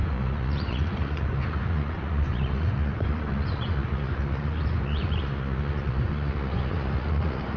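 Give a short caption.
Freight train of tank cars and covered hoppers rolling slowly past on the far track: a steady low rumble, with short high chirps scattered throughout.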